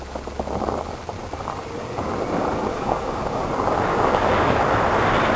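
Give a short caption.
Cadillac CTS spinning donuts in snow: the engine running under throttle while wind rushes loudly over a microphone on the outside of the car.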